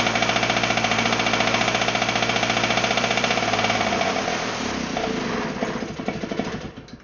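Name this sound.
engine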